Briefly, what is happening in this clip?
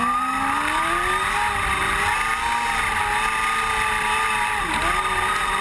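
Onboard sound of an open-wheel dirt-track race car's engine at racing speed. Its pitch climbs along the straights and drops sharply into each turn, over and over.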